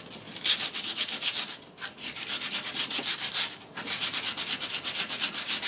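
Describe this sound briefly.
Sandpaper rubbed by hand in quick back-and-forth strokes over the painted sheet-metal top of a refrigerator, scuffing the old finish before repainting.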